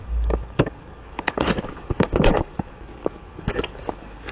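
Computer keyboard keystrokes, irregular clicking with a quick flurry of keys about two seconds in.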